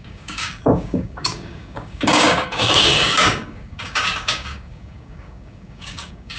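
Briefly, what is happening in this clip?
Metal parts of a flat-pack mesh trolley being handled and bolted together: scattered clinks and rattles.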